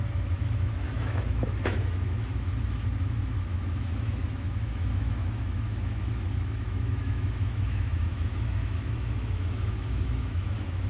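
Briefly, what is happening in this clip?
A steady low rumble.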